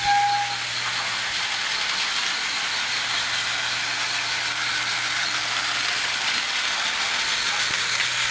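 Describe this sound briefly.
Battery-operated TrackMaster toy train's small electric motor and plastic gearbox running steadily as the engine rolls along plastic track.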